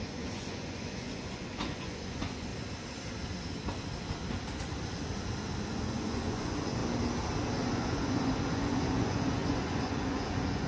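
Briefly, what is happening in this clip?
ÖBB Siemens Taurus electric locomotive running light past at low speed, its wheels rolling on the rails, getting slowly louder.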